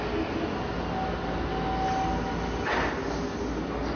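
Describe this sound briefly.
SkyTrain automated metro train rolling into an underground station and slowing to a stop, with a steady rumble and a held tone.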